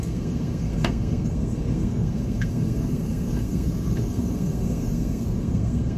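Light clicks of a small plastic model helicopter and its rotor being handled and set down: one about a second in, one about two and a half seconds in, and a quick pair near the end, over a steady low room rumble.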